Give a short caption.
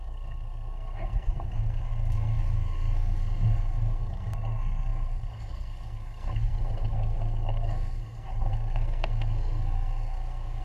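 Sportfishing boat's engines running, a steady low rumble that swells louder at times and eases off in between.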